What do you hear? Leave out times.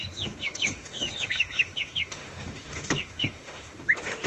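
Domestic goslings peeping in quick runs of short, high chirps as they peck at a bunch of dill, with a few soft clicks mixed in.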